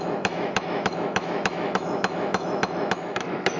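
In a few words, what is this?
hammer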